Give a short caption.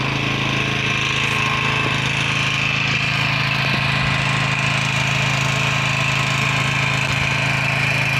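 An engine running steadily at a constant speed, a continuous even hum.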